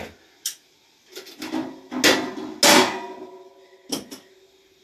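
Metal kitchenware being handled: a run of knocks and clanks, the two loudest about two and three seconds in, each leaving a short metallic ring, then a few lighter knocks.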